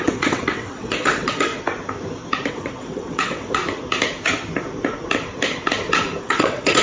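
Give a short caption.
A metal spoon scraping and tapping against the rim and inside of a glass mixing bowl as batter is pushed out into a frying pan: a run of light, irregular clicks, some in quick clusters.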